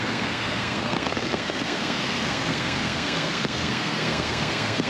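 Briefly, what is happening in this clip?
Heavy rain falling steadily.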